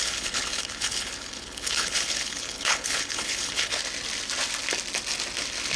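Bubble wrap crinkling and crackling as hands unwrap a small plastic-cased device from it, with one sharp click about two and a half seconds in.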